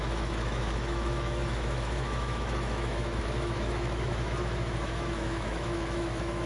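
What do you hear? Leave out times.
Kubota M6040 tractor's diesel engine running steadily under load as it pulls a disc plow through dry soil.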